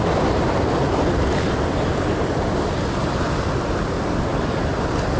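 Wind blowing across the microphone over the wash of sea waves: a loud, steady rushing noise with a rumbling low end.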